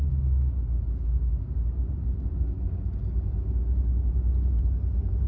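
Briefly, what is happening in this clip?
Steady low rumble of a Mercedes-Benz OH 1626 sleeper bus under way, engine and road noise heard from inside the passenger cabin.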